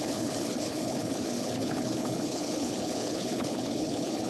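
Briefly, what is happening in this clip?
Food frying and simmering in a nonstick pan: a steady sizzling hiss over a steady hum, with a few light clicks of a utensil against the pan.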